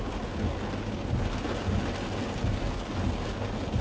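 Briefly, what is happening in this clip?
Rain falling on a car's roof and windscreen, heard from inside the cabin as a steady patter over a continuous low rumble.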